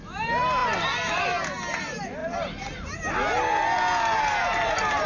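A single sharp crack from the play at the plate, then a crowd of spectators shouting and cheering at once, many voices overlapping and staying loud to the end.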